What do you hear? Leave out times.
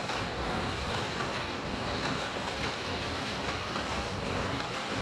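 Red diesel passenger train running along a seaside track, a steady rumble of the train and its wheels on the rails with an engine hum underneath.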